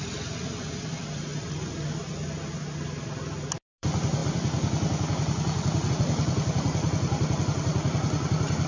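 A small engine running steadily, with a fast, even low pulse. The sound drops out completely for a moment about three and a half seconds in, then returns louder.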